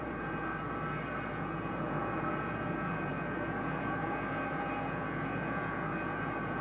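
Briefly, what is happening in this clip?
Marble-working machinery running steadily.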